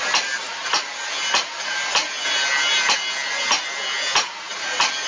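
Hammer striking red-hot steel on an anvil in a steady rhythm, a little under two blows a second, as a blade cut from rusted car steering parts is forged.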